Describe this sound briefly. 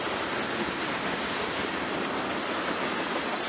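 Railroad cars rolling past at close range, steel wheels clattering over the rails in a steady, continuous rumble.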